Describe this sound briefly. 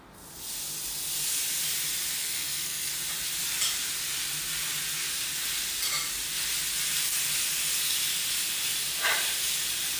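Raw steak going into a hot skillet.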